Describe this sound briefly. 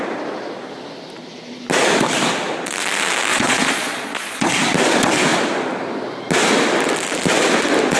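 Aerial fireworks bursting one after another.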